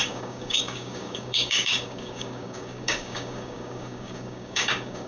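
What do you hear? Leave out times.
Large plastic building blocks clicking and knocking together as they are handled and pressed onto one another.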